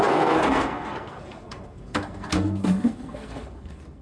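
Water splashing and sloshing in a plastic washbasin, loud at first and dying away within about a second, followed by a few small splashes and knocks as something is washed by hand in the basin.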